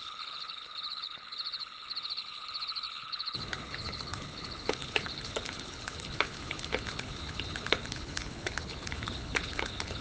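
Crickets chirping in a steady, repeating pattern about twice a second. From about three seconds in, a campfire crackles over them, with scattered sharp pops.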